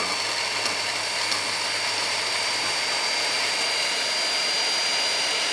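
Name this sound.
bandsaw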